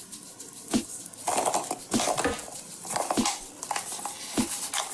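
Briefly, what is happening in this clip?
A hollow plastic surprise nesting egg being twisted and pried open by hand: repeated sharp plastic clicks and knocks, with scraping as the halves grind against each other.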